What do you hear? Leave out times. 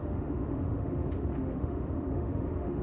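Mercedes-Benz Actros 2040 truck's diesel engine idling steadily in neutral, heard from inside the cab.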